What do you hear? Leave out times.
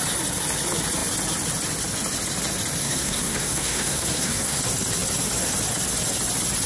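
Steady mechanical hum and clatter of running scale-model engines and belt-driven model shop machinery, with a steady high hiss over it.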